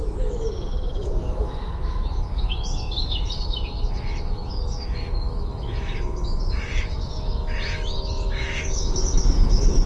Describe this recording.
The Mallard are visiting not nesting here this year. Humans pass by in cars and motorbikes and planes. An Airedale two houses away barks and the Mallard argue as usual.